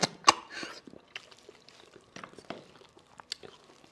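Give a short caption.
Close-up eating sounds of a person sucking and gnawing at a braised sheep bone for its marrow: wet sucking and slurping stretches broken by sharp crunches and clicks of teeth on bone.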